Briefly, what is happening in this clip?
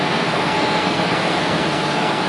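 Indian Railways electric locomotive's cooling blowers running, a loud steady rush of air with a constant whine over it.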